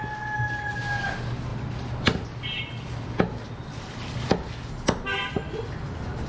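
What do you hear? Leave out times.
A butcher's long knife chopping mutton on a wooden stump block: sharp chops at an irregular pace, about a dozen in all, over a steady low hum.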